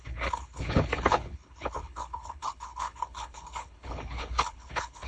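Scissors cutting waterslide decal paper, faint irregular snips and paper rustles.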